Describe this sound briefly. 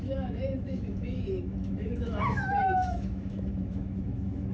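Voices in the background over a steady low hum.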